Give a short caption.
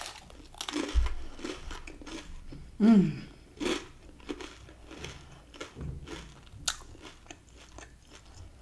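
Close-miked chewing of crusty toasted garlic bread: a string of small crunches and mouth clicks.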